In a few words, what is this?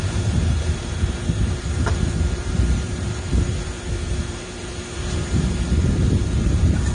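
background noise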